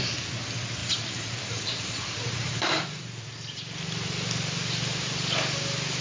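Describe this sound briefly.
Cookware clanking: a few sharp knocks against a cooking pan.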